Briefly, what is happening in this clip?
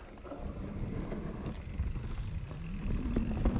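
Mountain bike ridden over a rough dirt trail: a steady rumble of tyres and wind, with the bike rattling and knocking over bumps. The brakes squeal briefly and high-pitched several times.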